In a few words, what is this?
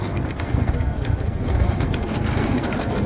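motorbike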